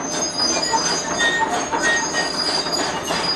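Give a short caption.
Liebherr R954 crawler excavator travelling on its steel tracks: high squealing and dense clanking from the track links and rollers over a steady diesel engine.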